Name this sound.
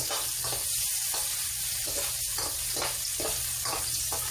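frying food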